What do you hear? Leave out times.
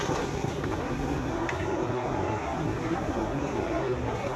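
A vehicle driving on an unpaved dirt road: steady engine and tyre noise with no breaks.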